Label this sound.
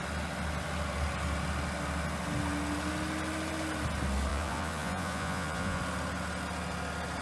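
bulldozer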